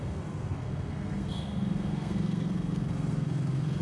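Street traffic with a motor vehicle's engine running close by, its low hum growing louder about one and a half seconds in and staying steady.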